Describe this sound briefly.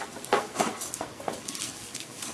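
Irregular rustling and scraping as a metal ceiling light fixture base is pushed up against the ceiling and twisted onto its mounting screws, with the insulation inside crinkling.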